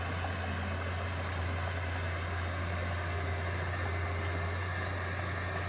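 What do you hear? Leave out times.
Diesel engine of a Komatsu D31P crawler bulldozer running steadily, a low even drone that dips briefly a few times.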